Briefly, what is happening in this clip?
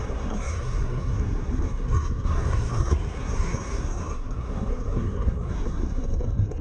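Onboard sound of a Traxxas Slash RC truck driving over rough pavement: its electric motor and drivetrain whine rises and falls with the throttle over a heavy rumble of tires and chassis.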